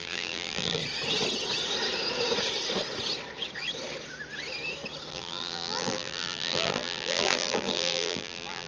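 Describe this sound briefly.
Radio-controlled monster trucks racing on dirt: a high electric motor and gear whine that rises and falls with the throttle, over the hiss of tyres on loose dirt.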